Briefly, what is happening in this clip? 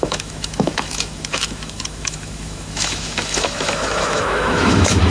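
Papers being handled, with scattered small clicks and rustles.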